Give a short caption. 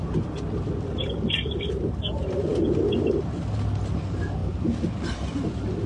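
Steady low hum of a car's engine heard inside the cabin.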